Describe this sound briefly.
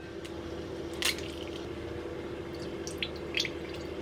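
Milk poured from a carton in a thin stream into a glass bowl over two raw eggs, with many small irregular splashes and drips, over a steady low hum.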